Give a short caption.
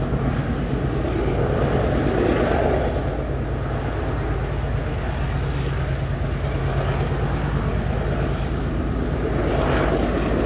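A group of BNSF diesel locomotives pulling a container train, their engines running with a steady low drone that grows louder as they approach. A faint high whine comes and goes over it.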